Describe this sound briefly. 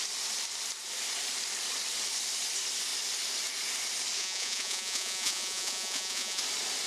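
Turkey legs searing in hot oil in a stainless steel braising pan: a loud, steady sizzle as the meat browns, with a couple of brief clicks.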